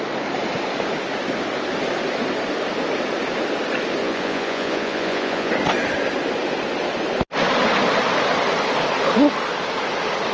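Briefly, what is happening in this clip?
Rushing water of a river or falls, a steady, even rush.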